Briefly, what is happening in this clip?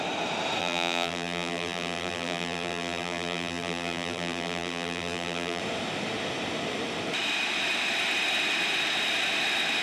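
F-35B Lightning II's F135 jet engine running on the ground: a steady, loud rush of noise with a high whine on top. The sound jumps abruptly in level and tone several times where shots are cut together.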